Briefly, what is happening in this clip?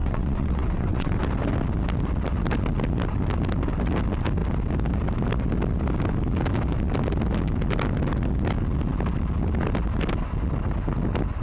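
Wind buffeting the camera microphone on a moving motorcycle, a loud, steady rushing with frequent crackles, over the running engine and road noise of a 150 cc motorcycle.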